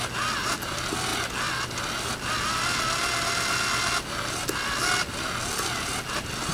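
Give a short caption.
Motorised cat toy running, its motor whirring in uneven spurts as it swings its wire wand arm, over a steady low hum.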